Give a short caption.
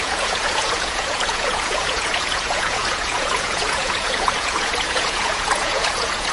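A stream flowing steadily, with a fine, busy trickling and bubbling of water.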